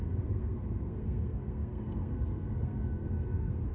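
Cabin noise inside a Boeing 737 airliner taxiing on the ground: a steady low rumble from the jet engines at taxi power, with a faint steady high whine above it.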